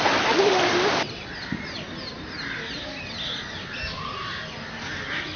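Rushing floodwater of a swollen river, a steady hiss that cuts off abruptly about a second in. It gives way to a quieter outdoor ambience with birds chirping and calling.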